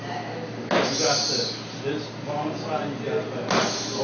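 Two punches from boxing gloves landing on focus mitts: sharp smacks a little under three seconds apart.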